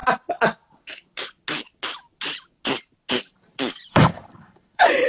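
A person laughing in short puffs of breath, about two a second, a sharp knock a little past the middle, then one more laughing burst near the end.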